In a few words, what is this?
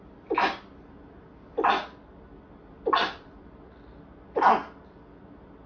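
sneeze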